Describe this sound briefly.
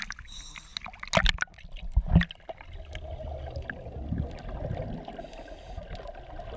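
Underwater scuba sound.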